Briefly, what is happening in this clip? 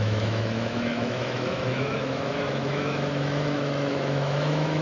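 Oliver pulling tractor's engine running hard under load as it drags a weight-transfer sled.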